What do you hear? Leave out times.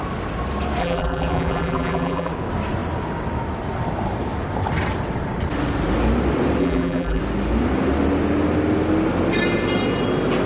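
Busy city street traffic.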